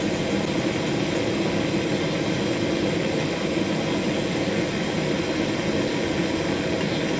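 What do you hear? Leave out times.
Butane gas torch on a screw-on canister, burning steadily: an even, unchanging rush of gas and flame that holds at one level throughout.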